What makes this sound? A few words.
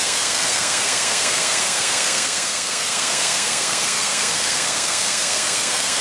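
river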